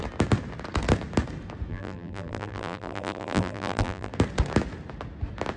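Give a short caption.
Aerial fireworks display.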